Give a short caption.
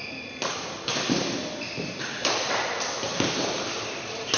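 Badminton rally.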